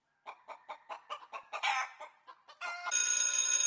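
Chicken clucking in a quick run of short calls, then a bell-like ringing tone starts suddenly about three seconds in and holds.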